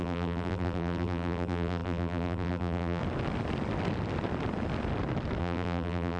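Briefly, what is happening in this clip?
Quadcopter drone's motors and propellers buzzing steadily, heard from the drone's own onboard camera, with wind rushing on the microphone.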